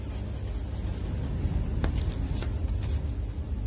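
Ballpoint pen scratching faintly on paper in quick back-and-forth strokes, hatching in a small shaded area.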